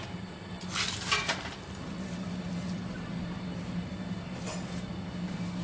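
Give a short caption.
Bay leaves and dried herb slices scooped by hand from a stainless steel tray into a cloth spice bag, with short rustles and clinks against the metal.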